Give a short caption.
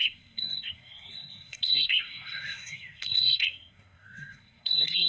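Caged prenjak songbird singing loudly and repeatedly.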